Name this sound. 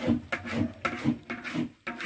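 stirring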